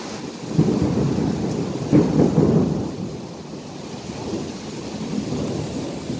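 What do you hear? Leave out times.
Heavy summer rain hissing steadily.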